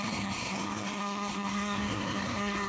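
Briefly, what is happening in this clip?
Radio-controlled racing boats running at speed on the water, their motors giving several overlapping steady tones that waver slightly in pitch.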